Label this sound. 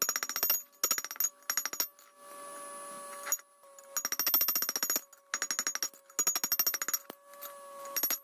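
hammer on anvil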